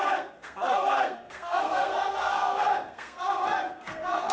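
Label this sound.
crowd chant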